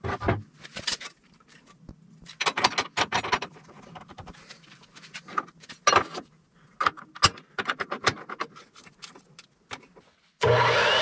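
Steel angle iron clanking and scraping as it is set on a metal-cutting mitre saw and clamped, with scattered knocks and clicks. About a second before the end, the Evolution metal-cutting saw's motor starts, its whine rising as the blade spins up to speed.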